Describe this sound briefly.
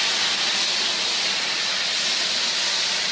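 Steady hiss of a pressure-washer wand spraying a high-pressure jet of water onto wooden deck boards.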